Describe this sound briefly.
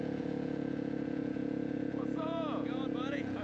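Supercharged V8 of a 2024 Mustang Dark Horse cruising, heard inside the cabin.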